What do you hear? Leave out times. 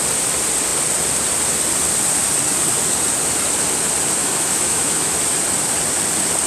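Stream water rushing and splashing over a chain of small cascades between boulders, a steady, unbroken rush. A steady high-pitched hiss runs above it.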